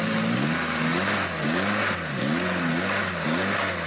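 Off-road 4x4 trial vehicle's engine revved in quick repeated throttle blips, its pitch rising and falling over and over.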